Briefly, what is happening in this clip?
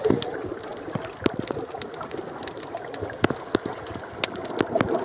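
Underwater sound picked up by a camera held below the sea surface: muffled water gurgling and bubbling, with frequent small clicks and crackles throughout.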